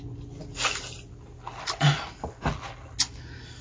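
Close-miked sipping of a soda through a straw and swallowing, with a short hissy slurp about a second in, followed by a few soft knocks and clicks as the paper cup is handled and set down.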